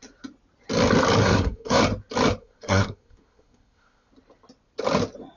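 Screwdriver prying at the metal mechanism of an electric typewriter, parts scraping and rattling in bursts: one long burst about half a second in, three shorter ones after it, and two more near the end.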